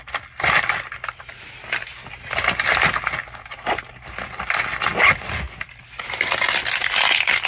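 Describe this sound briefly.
Plastic packaging crinkling and rustling in irregular bursts as bagged supplies are handled and stuffed into a travel bag.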